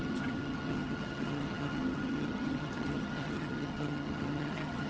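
Steady flight-deck noise of a Boeing 747-400 with its engines running: a low rumble under a constant hum.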